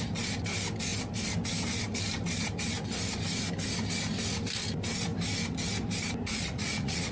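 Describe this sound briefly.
Aerosol can of car paint spraying in many short hisses in quick succession.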